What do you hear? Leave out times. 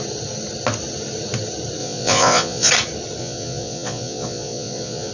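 Metal spatula scraping and clanking against a metal wok in a handful of sharp strokes as shredded cabbage and carrot with a green masala paste are stirred, over a faint steady sizzle.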